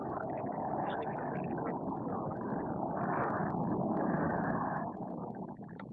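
Jet engine noise from a formation of BAE Hawk T1 jets flying past, a steady rushing sound that swells about two and a half to four and a half seconds in and then fades away near the end.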